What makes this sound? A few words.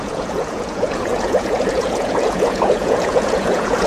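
fizzing liquid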